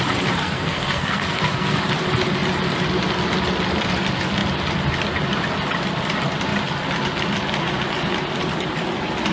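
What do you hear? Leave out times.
Model freight train of container wagons rolling along the track.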